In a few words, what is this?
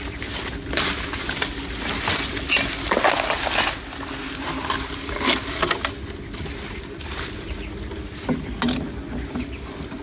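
handling noise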